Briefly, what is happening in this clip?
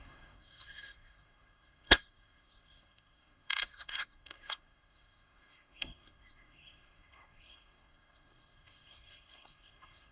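Scattered sharp clicks and knocks of things being handled.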